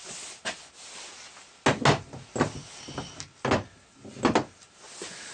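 Irregular metallic clunks and knocks from the steel shafts and pillow-block bearing housings of a homemade roll-forming machine as they are shifted and set down on a metal bench. About seven knocks, the loudest pair about two seconds in.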